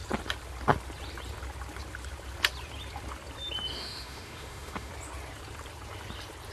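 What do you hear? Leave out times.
Walking on a rocky forest trail: scattered sharp clicks of trekking-pole tips and footsteps striking rock over a steady low rumble, with a few short bird chirps.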